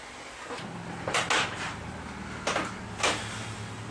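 A handful of sharp knocks and clicks, about five in a few seconds with the loudest about one and a half seconds in, from handling a small Hangkai outboard motor on its clamp-on mount at a raft's transom. A faint low hum starts under a second in.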